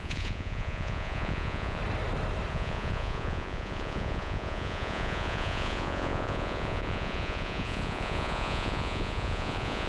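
Steady wind rumble on the microphone of a rider's camera on a moving bicycle, with road traffic under it; a vehicle passing swells the noise about five and a half seconds in.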